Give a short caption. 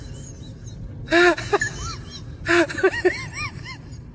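Dogs barking in quick bursts of short, arched yelps, over a steady low hum.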